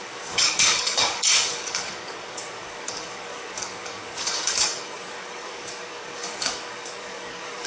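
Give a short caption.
Scattered clicks and knocks of a doorway pull-up bar being fitted into the door frame and gripped, over a faint steady hum.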